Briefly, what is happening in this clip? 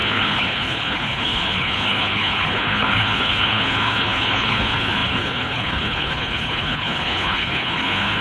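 Yamaha NMAX scooter's single-cylinder engine running under steady wind and road noise while riding in traffic.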